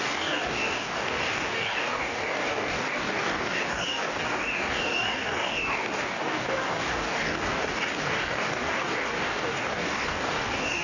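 Studio audience applauding, a dense steady clapping that keeps going without a break.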